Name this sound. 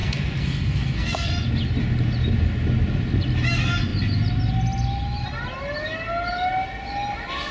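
siren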